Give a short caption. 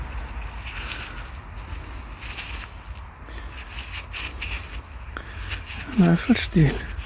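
Gloved hand sifting through dry, crumbly field soil while searching for a metal-detector target: soft scattered rustles and crunches of earth.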